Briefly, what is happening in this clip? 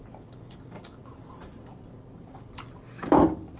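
Close-miked chewing: a person eating with the mouth mostly closed, making soft scattered mouth clicks.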